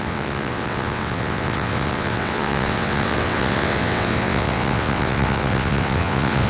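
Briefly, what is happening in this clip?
British Rail Class 150 Sprinter diesel multiple unit (three-car 150001) pulling out past the platform: a low underfloor diesel engine drone with wheel-on-rail noise.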